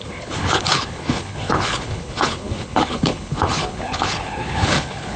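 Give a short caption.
Kitchen knife slicing tomatoes and knocking on a wooden cutting board.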